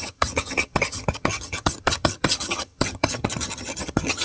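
Marker pen scribbling in quick, irregular scratchy strokes, about four a second, stopping abruptly at the end.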